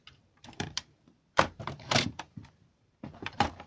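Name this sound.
laptop parts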